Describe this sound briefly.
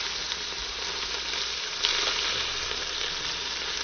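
Ground meat sizzling steadily in a nonstick pot as it browns, stirred with a wooden spatula that scrapes lightly against the pan now and then.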